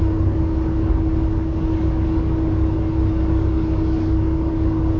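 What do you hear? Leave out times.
Inside a KiHa 11 diesel railcar running at a steady speed: a constant engine and drive hum with a low rumble of wheels on rail, holding one pitch throughout.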